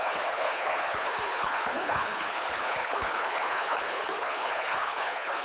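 Live studio audience applauding steadily.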